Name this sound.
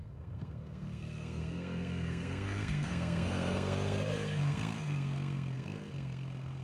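motorcycle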